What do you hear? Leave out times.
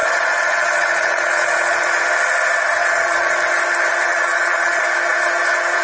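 Electric hand mixer with a whisk attachment running steadily, whisking a liquid mixture into foam in a glass beaker.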